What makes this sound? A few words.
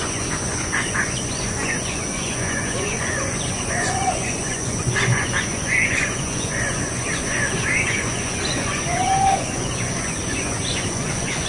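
birds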